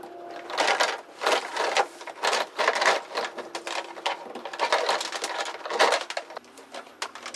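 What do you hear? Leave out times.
A blue Ethernet cable being uncoiled and fed by hand through wooden boat cabinetry: irregular rustling, knocking and clattering of the cable and hands against the wood panels.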